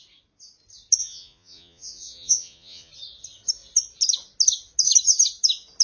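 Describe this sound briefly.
Saffron finches (canário-da-terra), a female calling and a male singing.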